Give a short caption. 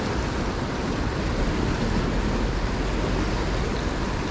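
Fast-flowing river rushing steadily, a strong current over a rocky bed.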